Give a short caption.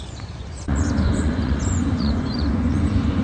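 Small birds chirping and singing in Mediterranean scrub, with a low outdoor rumble underneath.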